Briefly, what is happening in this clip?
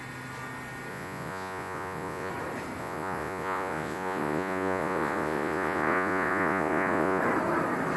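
Heat gun blowing hot air onto a plastic bumper cover to soften the plastic for dent repair. The rushing grows louder.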